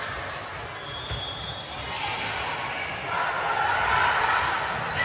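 Indoor volleyball being played in a gym: the ball being hit and bouncing, with a crowd of players' and spectators' voices under it. Shouts rise near the end.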